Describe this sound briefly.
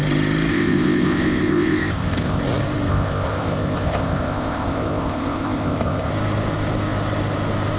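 Two-stroke twin motorcycle engine on the move, its pitch rising and falling through throttle changes, under heavy wind buffeting on the microphone.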